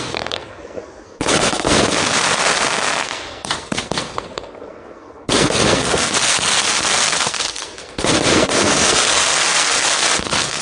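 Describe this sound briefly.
Riakeo Colossus compound firework cake with 25/30 mm shots, firing in rapid volleys.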